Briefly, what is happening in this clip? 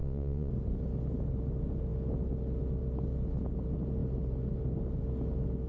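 Yamaha Aerox 155 scooter's single-cylinder engine running at a steady cruise, a constant whine at one pitch over a low rumble, with wind and road noise.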